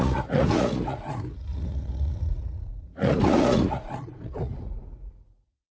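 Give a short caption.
The MGM logo's lion, Leo, roaring.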